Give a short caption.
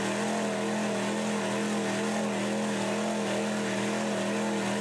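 Chevy mud truck's big-block V8 held at high revs, its tires spinning and slinging mud while the truck makes almost no headway.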